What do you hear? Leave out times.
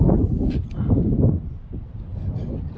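Wind buffeting the microphone in uneven gusts.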